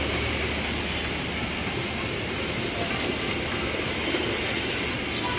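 KA Serayu passenger train's coaches rolling slowly into the station, steel wheels running on the rails, with high-pitched squeals that come and go.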